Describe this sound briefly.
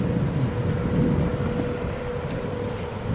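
VL80S electric locomotive moving slowly past at close range.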